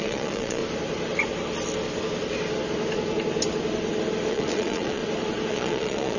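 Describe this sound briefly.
A steady mechanical hum.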